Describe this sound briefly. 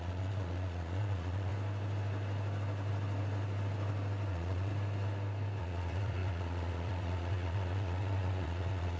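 Boxford lathe running steadily while turning down the threaded end of a bolt, a steady machine hum with the tool cutting.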